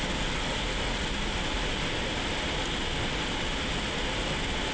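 Hot-air rework station blowing a steady hiss of heated air onto a phone motherboard to soften the underfill glue for scraping.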